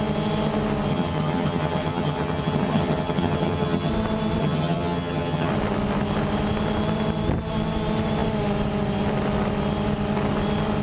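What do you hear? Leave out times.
DJI Phantom 2 quadcopter's four motors and propellers buzzing, heard from right under the rotors.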